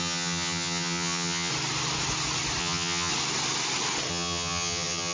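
Waterfall pouring over a rock wall into a river: a steady rush of falling water, slightly lower in level from about four and a half seconds in. Under it, a steady low hum of several held tones fades out about four and a half seconds in.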